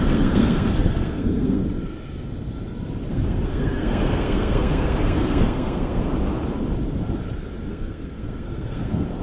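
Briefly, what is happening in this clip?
Wind buffeting the action camera's microphone during a tandem paraglider flight, a loud low rumble that rises and falls in gusts.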